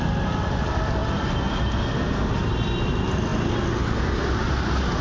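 Street traffic: a steady rumble of vehicle engines and road noise.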